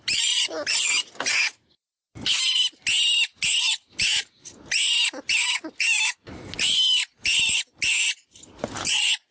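Rat distress call, the FoxPro 'Vermin Pest Control' predator-caller sound: a fast run of short, shrill squeals, two or three a second, with a short pause about one and a half seconds in. It imitates a rodent in trouble and is used to call in foxes.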